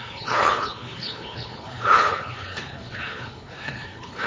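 A woman breathing hard with exertion during an exercise: three short, forceful breaths, roughly one every one and a half to two seconds, in time with her repetitions.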